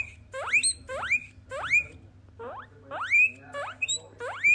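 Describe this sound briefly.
Guinea pig wheeking.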